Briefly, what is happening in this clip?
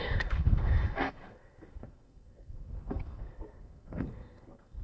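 Lake water sloshing and splashing against the side of a boat as a muskie is held in the water by hand and revived before release, with an uneven low rumble throughout.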